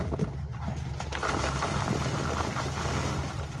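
Dry oak leaves pouring out of a tipped plastic nursery pot into a cardboard box: a crackling rustle that swells about one and a half seconds in and dies away near the end.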